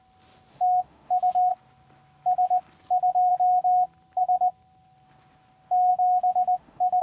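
Morse code (CW) from a QCX Mini QRP transceiver: a single steady beep keyed on and off in dots and dashes, sent in several quick character groups with a longer gap midway.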